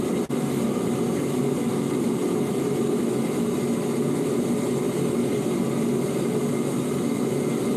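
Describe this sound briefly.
Paint booth ventilation fan running steadily, a low whir with a hiss above it.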